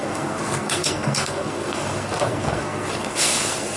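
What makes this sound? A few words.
spoon and bowl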